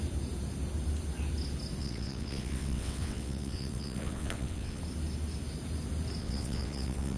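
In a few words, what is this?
insects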